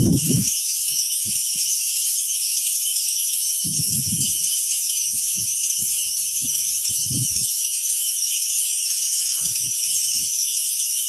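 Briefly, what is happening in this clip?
Steady, high-pitched buzzing of a tropical insect chorus that runs without a break. A few soft low thuds come through it.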